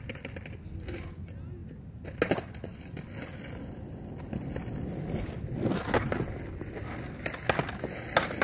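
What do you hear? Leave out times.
Skateboard on a concrete sidewalk, with several sharp clacks of the board hitting the pavement spread through, over a low rumbling haze.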